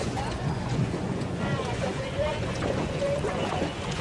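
Wind buffeting the microphone over the rush of water around a boat, with faint voices calling in the middle.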